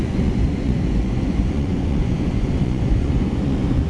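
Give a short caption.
Steady low rumble of an airliner cabin in flight: engine and airflow noise through the passenger window, with a faint steady hum.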